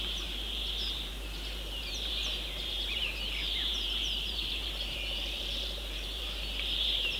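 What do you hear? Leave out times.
Small birds chirping and twittering continuously, a dense run of short high calls and quick sliding notes.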